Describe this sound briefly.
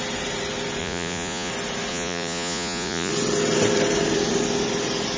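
iRobot Roomba e5 robot vacuum running across a hard tile floor: a steady motor whine with a hiss.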